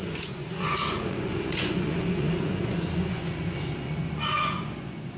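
Screwdriver turning a screw out of a plastic Brother TN2385 toner cartridge, with a couple of light clicks, over a low rumble that swells through the middle and eases near the end.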